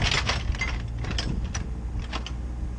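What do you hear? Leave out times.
CAT 304CR mini excavator's diesel engine running steadily, with clattering and knocking as its bucket and thumb grab and drag branches.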